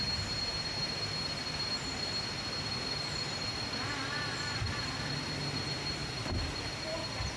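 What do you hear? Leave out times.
Tropical forest ambience: insects keep up a steady high-pitched drone over a low rumble.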